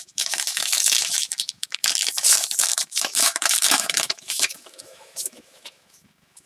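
Baseball card pack wrapper being torn open and crinkled by hand: a dense crackle for about four seconds, then only faint rustles and a few soft ticks as the cards come out.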